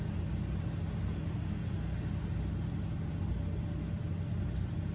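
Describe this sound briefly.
Inside a KiHa 47 diesel railcar under way: its original DMF15HSA horizontal six-cylinder diesel engine running steadily, a low, even drone.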